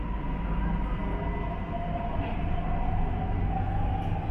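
Siemens Inspiro metro train running, heard from inside the car: a steady low rumble of wheels on the rails, with an electric traction-motor whine that slowly rises in pitch as the train picks up speed, over a steady higher hum.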